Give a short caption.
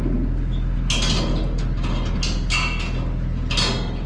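Pickup truck engine idling in a steady low hum, with scattered metallic clanks and knocks from gear being handled at the trailer.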